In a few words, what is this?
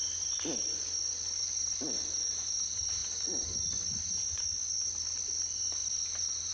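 titi monkey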